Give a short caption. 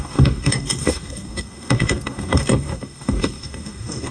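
Irregular small clicks and taps of metal filter parts handled and knocking together as a new primary diesel fuel filter canister is fitted to its filter head.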